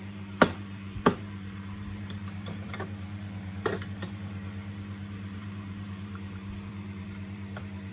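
Sharp clicks of a vacuum cleaner's plastic grille cover being unclipped: two loud ones about half a second in and another about three and a half seconds in. A steady low hum runs underneath.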